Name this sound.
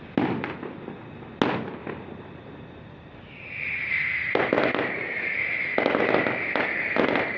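fireworks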